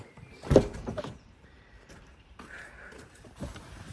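A single loud thump about three-quarters of a second in, followed by a lighter knock and quieter rustling, as someone climbs into the driver's seat of a Mercedes CLK convertible, handling the open door and settling in.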